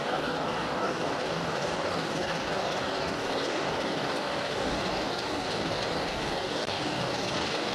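Diesel locomotive engine running steadily under load as it pulls a passenger train away.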